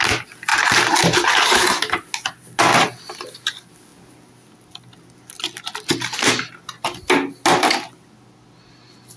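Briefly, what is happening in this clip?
Cardboard box and plastic tray of jumbo crayons being opened and handled.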